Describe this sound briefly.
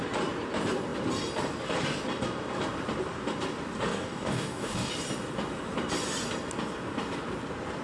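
A JR Central 383 series electric limited-express train rolling slowly past, its wheels clacking unevenly over rail joints and points under a steady rumble of the moving cars.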